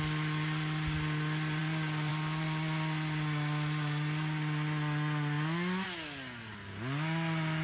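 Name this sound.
chainsaw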